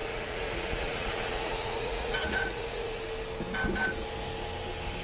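Flsun Super Racer delta 3D printer running a print: its motors and fan make a quiet, steady hum. The hum is broken twice by short, higher-pitched motor chirps, about two and a half and four seconds in.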